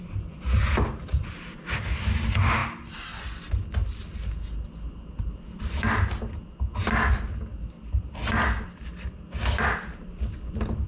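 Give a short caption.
A chef's knife cutting a zucchini on a bamboo cutting board: the blade knocks on the wood at irregular intervals, with soft rubbing of handling in between.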